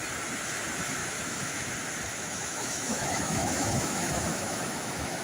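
Ocean surf breaking and washing up the shore, a steady hiss that swells louder a little past halfway as a wave comes in.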